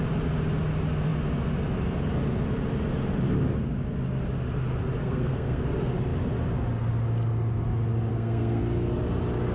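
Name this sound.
car engine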